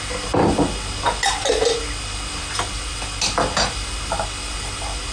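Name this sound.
kitchenware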